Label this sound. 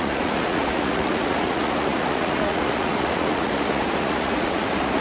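river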